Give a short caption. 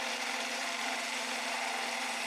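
A drill press spinning an end mill as it cuts a metal plate held in a cross-slide vise, a steady grinding cutting noise over the hum of the drill press motor.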